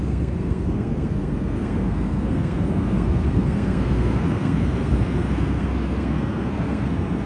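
Surf on a sandy beach: a steady, even rumble of waves with no single break standing out.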